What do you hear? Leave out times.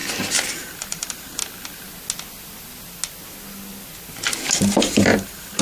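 Small clicks and rustles of hands handling foamiran petals and a hot glue gun on a wooden table.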